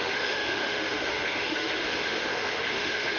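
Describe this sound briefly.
Passenger coaches passing at speed, a steady loud rush of wheels on rails with a high ringing tone that slowly drops in pitch.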